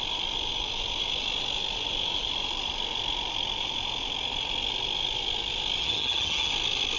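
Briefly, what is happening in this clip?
Regner live steam model locomotives running on a garden railway.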